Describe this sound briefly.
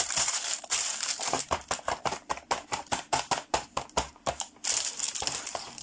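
Clear plastic toy packaging crinkling under handling fingers, in dense crackly runs with short quiet gaps, mixed with light clicks and taps of hard plastic toy pieces.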